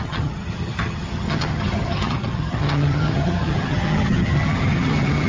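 Volvo Superior Pak side-loading garbage truck working a bin: the engine runs under a series of knocks from the lifting arm and bin, then revs up with a rising whine as the hydraulics work, and a heavy thump comes about four and a half seconds in.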